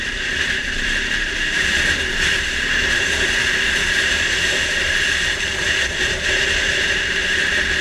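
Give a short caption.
Dirt bike engine running under way on a dirt trail, heard from the rider's helmet-mounted camera.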